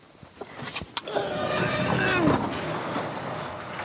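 Sectional garage door pushed up by hand: two sharp clicks about a second in, then a rumbling roll up its tracks that swells and slowly fades.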